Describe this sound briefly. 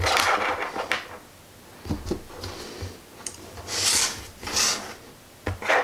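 Handling noise on a tabletop: irregular scraping, rubbing and clicking bursts as a small hand-built circuit and its alligator-clip test leads are moved and clipped together.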